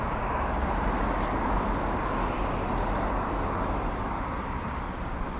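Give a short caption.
Road traffic passing: a steady rush of engines and tyres that slowly swells and eases.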